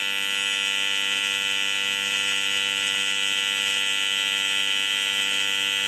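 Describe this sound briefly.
AC TIG welding arc on quarter-inch aluminum plate, from a Canaweld TIG AC/DC 201 Pulse D set to 100 Hz AC frequency: a steady, continuous electric buzz of the arc as the bead is run.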